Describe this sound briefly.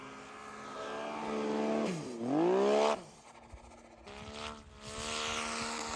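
Snowmobile engine revving hard while ploughing through deep powder, its pitch rising and falling with the throttle.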